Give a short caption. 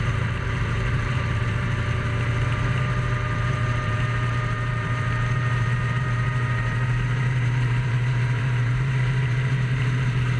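Vehicle engine running at steady cruising speed on a highway, a strong low hum whose pitch creeps slightly upward, with steady road noise.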